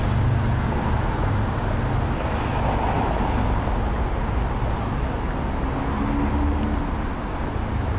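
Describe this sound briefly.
Steady road traffic noise from cars passing on a city avenue, with a low engine rumble that swells and fades as vehicles go by.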